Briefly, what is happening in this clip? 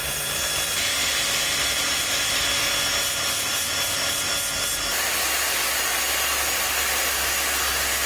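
Power tools grinding and polishing the steel head of a rusty hammer to strip the rust.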